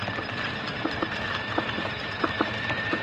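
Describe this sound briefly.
Battery-powered ride-on toy walking tractor driving along, its electric motor giving a steady high whine over a constant rattle of small clicks.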